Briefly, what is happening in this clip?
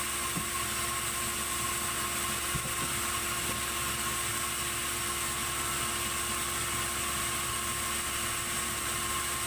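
Sawmill band saw running steadily: a continuous machine noise with steady high whining tones that does not change.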